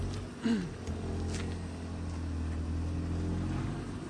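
Audi TT RS's turbocharged five-cylinder engine running at low, steady revs as the car crawls up a rutted dirt slope, with one quick dip in pitch about a second in.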